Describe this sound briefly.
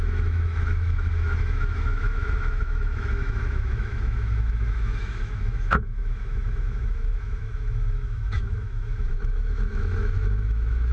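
Lowered Mk3 VW Golf driving: heavy wind rumble, which the owner puts down to the roof racks, over tyre roar and the engine note rising and falling with speed.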